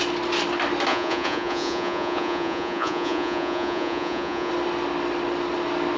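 Steady hum of a kitchen machine, a fan or motor with one constant tone over a hiss. A few light clicks and taps in the first two seconds and one more about three seconds in.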